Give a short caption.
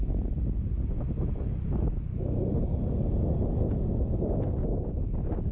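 Wind buffeting the microphone of a camera on a moving motorcycle: a loud, steady rumbling noise, heaviest in the low end.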